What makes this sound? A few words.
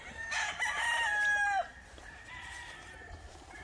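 rooster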